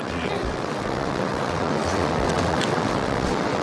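Steady surf and wind noise on an open beach, with wind rumbling on the microphone off and on and a few faint clicks.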